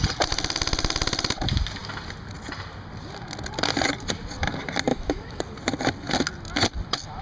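Airsoft P90 firing a full-auto burst of about a second, a fast even rattle of shots. It is followed by a scatter of separate sharp cracks and clicks.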